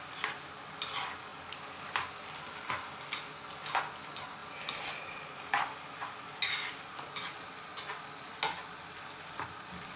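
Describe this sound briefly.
Stirring food in a small cooking pot.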